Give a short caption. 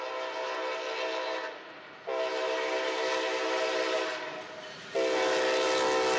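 Union Pacific SD70AH diesel locomotive's air horn sounding a series of long blasts with a couple of short ones, getting louder as the train approaches.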